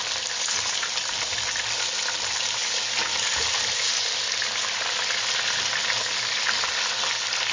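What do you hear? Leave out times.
Raw chicken pieces sizzling and crackling as they fry in hot ghee with browned onions in a steel pot. A slotted spatula stirs and scrapes through them. This is the first searing of the chicken, just after it goes into the oil.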